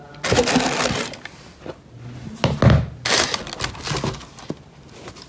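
Tissue paper crinkling and rustling in a cardboard shoebox as sneakers are handled, in two bursts, with a sharp knock about two and a half seconds in.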